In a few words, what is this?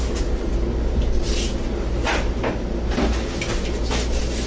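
water tap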